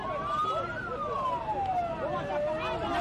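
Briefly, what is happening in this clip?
A siren wailing.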